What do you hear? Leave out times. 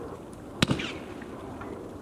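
TROPIC TB402 'Armageddon' 122-shot fireworks battery firing.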